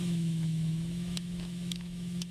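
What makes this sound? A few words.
boat engine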